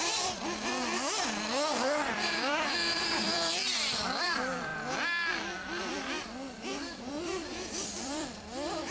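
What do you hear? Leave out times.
Several radio-controlled cars racing on a dirt track, their small engines revving up and down over one another.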